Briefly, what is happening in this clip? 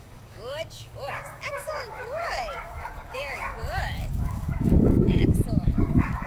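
German shepherd barking.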